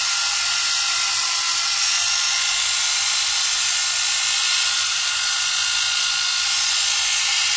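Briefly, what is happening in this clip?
Handheld rotary tool running steadily at high speed with a felt polishing wheel, buffing a die-cast toy car's axle held against it with polishing compound: a continuous high whine.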